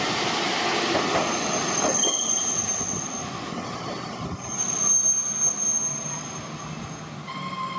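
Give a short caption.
Hankai Tramway Mo 601-type streetcar pulling away and passing close by. A whine rises in pitch as it gathers speed, and its wheels clatter on the rails at the loudest point.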